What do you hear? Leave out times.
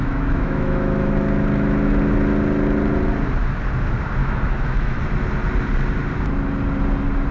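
Ford Mustang GT's V8 and road noise heard from inside the cabin while driving, a steady engine drone that settles at different pitches as the speed changes.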